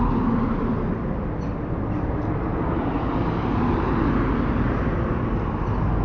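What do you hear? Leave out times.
Airliner engines, a broad rushing noise that grows steadily louder throughout.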